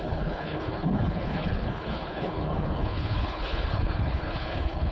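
A .70 four-stroke nitro engine on a radio-controlled Tiger Moth model biplane, heard in flight as a steady droning note that swells and fades slightly as the plane passes. The engine runs smoothly on its pumped carburettor, without cutting out.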